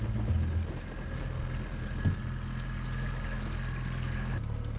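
Outboard motor running steadily at trolling speed, a low even hum with a hiss over it. A single knock comes about two seconds in, and the hiss drops away a little before the end while the motor keeps running.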